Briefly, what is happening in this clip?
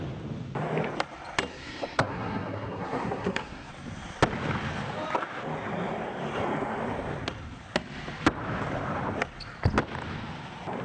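Skateboard wheels rolling over smooth skatepark ramps, with many sharp clacks of the boards: tail pops, landings and board impacts, spread irregularly throughout.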